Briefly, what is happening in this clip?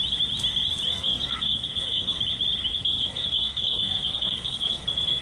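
Night chorus of crickets and frogs: a steady, continuous high pulsing trill throughout.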